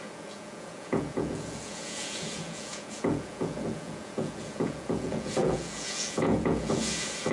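Hands pressing and rubbing wet gummed tape down onto paper on a wooden drawing board. From about half a second in come irregular wooden knocks and thumps, with brushing rubs between them.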